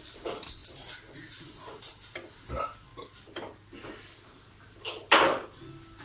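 Light kitchen handling noises: scattered small knocks and clicks, with one louder, half-second scrape or rustle about five seconds in.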